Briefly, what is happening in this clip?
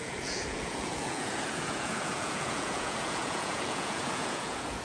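A small mountain stream rushing over rocks: a steady hiss of running water.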